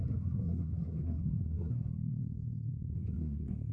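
A vehicle's engine running with a steady low drone while going downhill, with some uneven noise over it in the first two seconds.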